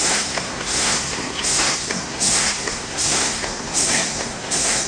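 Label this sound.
machine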